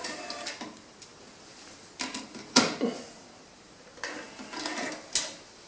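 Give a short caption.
Sony TC-K990ES cassette deck's motorized cassette door and loading mechanism: short motor whirs and plastic-and-metal clicks as the door opens, a cassette is set in with a sharp click, and the door closes and latches with another sharp click.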